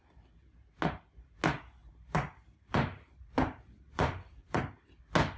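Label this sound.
cake pan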